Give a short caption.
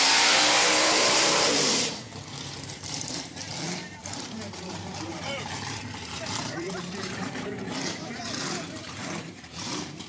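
First-generation Chevrolet Camaro drag car's engine revving hard, its revs swinging up and down.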